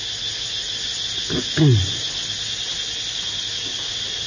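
Steady, high-pitched chorus of crickets. One short falling vocal sound comes about one and a half seconds in.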